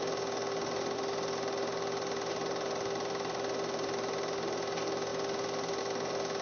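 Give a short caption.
Film projector running with a steady mechanical whir and a constant tone, unchanging throughout.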